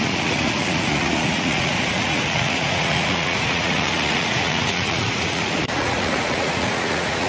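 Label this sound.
waterfall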